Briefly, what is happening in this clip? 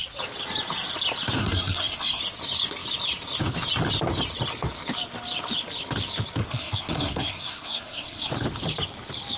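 A steady chorus of small birds chirping.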